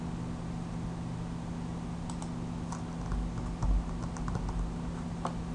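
Computer keyboard keys clicking in a short, irregular run of about a dozen keystrokes, starting about two seconds in, over a steady hiss and low electrical hum.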